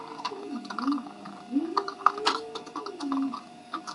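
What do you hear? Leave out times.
Irregular light clicks and ticks of a screwdriver and small screws as the floor access plates of a light aircraft's cabin are unscrewed.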